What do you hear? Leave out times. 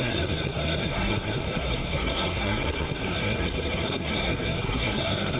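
Yamaha XT1200Z Super Ténéré's parallel-twin engine running steadily on the move, its pitch drifting gently up and down, under heavy wind rush on the camera microphone.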